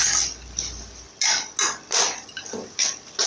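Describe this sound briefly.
Metal spatula scraping and knocking against a stainless steel pan while stirring a wet minced-chicken stir-fry, in about a dozen quick, irregular strokes.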